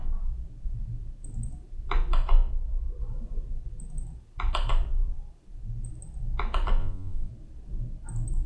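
Computer keyboard typing: four short bursts of quick keystrokes, about two seconds apart, as a word is typed over in each line, with a faint low hum beneath.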